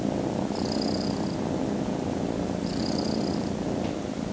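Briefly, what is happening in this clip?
Kittens purring loudly and steadily while being stroked, a continuous fast rumbling pulse.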